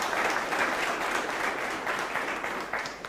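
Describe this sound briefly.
Audience applauding.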